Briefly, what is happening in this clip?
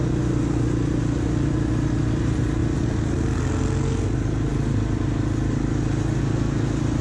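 Quad bike engine running steadily while riding.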